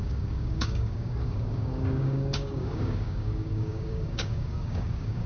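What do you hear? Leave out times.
Car engine and road noise heard from inside a car moving in slow traffic, with voices.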